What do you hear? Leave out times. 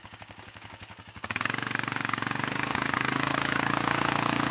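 Suzuki King Quad 750 ATV's single-cylinder engine running as the tracked quad plows and drives, its pitch rising and falling with the throttle.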